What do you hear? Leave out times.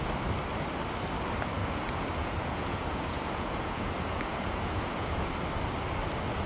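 Steady rush of a shallow creek's flowing water, with wind rumbling on the microphone and a few faint ticks.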